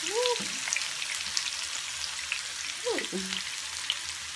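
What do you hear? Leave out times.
Sliced onions sizzling and crackling in hot oil in a nonstick grill pan, a steady hiss, while a spatula stirs them with a few light scrapes and clicks against the pan.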